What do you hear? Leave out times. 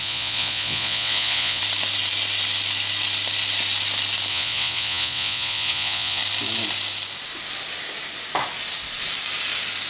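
Muntjac venison steaks sizzling in olive oil in a hot frying pan as they sear and brown.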